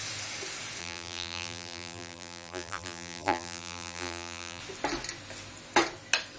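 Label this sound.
cooking pot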